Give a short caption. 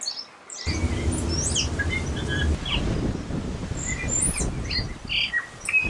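Birds chirping and calling, many short rising and falling notes, across a few spliced outdoor clips.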